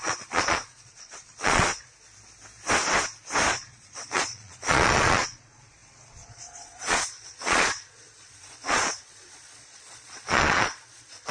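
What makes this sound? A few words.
pressure cooker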